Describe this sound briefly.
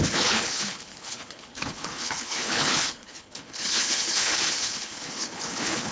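Packing material rustling and crinkling as a statue piece is worked out of its box.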